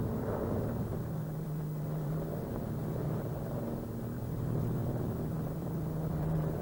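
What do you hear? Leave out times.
Steady low drone of a Douglas Dakota's twin radial engines heard from inside the cabin in flight.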